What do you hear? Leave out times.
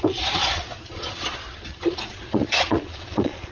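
Thin wooden rolling pin rolling and knocking on dough over a floured wooden board.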